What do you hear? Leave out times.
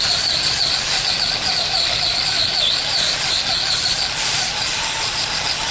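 Machinery running steadily for the whole stretch, with a high whine that wavers in pitch.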